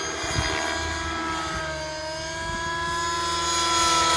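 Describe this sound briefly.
Align T-Rex 600 Nitro Pro DFC radio-controlled helicopter in flight, its OS 55 HZ Hyper two-stroke nitro engine running with a steady whine whose pitch keeps dipping and rising as it manoeuvres.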